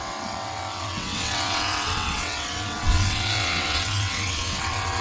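Electric horse clippers running with a faint, steady buzz while clipping the hair on a horse's face. The buzz gets a little louder about a second in.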